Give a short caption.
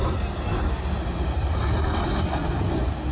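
Heavy off-road trial trucks' diesel engines revving hard under load.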